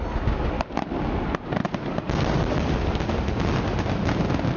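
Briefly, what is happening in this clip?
Aerial firework shells bursting, starting with a sudden loud report.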